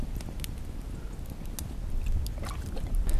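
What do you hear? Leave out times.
A Mongolian bankhar dog sniffing, licking and biting at a piece of meat on a wooden block: irregular sharp wet clicks and smacks over a low rumble.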